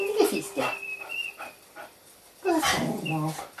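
A dog whimpering, mixed with a woman's voice.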